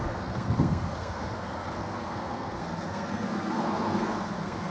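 Steady hiss of light rain falling outdoors, with a brief knock just under a second in and a swell of noise around four seconds in.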